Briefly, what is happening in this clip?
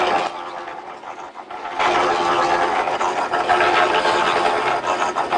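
Powered mortar mixer running.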